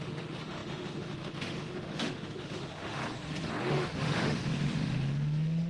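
Hot-rod V8 engine of a yellow 1932 Ford coupe running and revving, louder from about four seconds in, with its pitch climbing near the end before the sound fades out.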